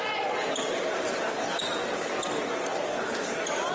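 Large echoing gym with scattered voices, broken by short sharp squeaks and knocks from wrestlers' shoes and bodies on the mat.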